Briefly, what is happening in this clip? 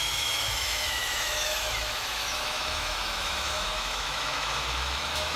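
Hydraulic pump of a radio-controlled Komatsu PC490 LC excavator model whining under load as the arm and bucket dig.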